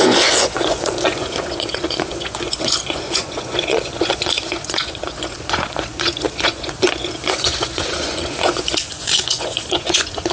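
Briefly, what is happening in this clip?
Close-miked eating of braised pork belly: wet chewing with many sharp mouth clicks and lip smacks.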